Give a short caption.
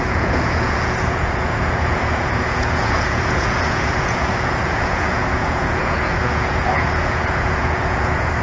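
Steady hum of an idling patrol car, unchanging throughout.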